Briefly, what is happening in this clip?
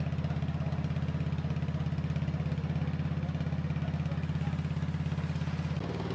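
Machinery of a restored 20-stamp gold ore mill running, a steady mechanical drone with a low hum.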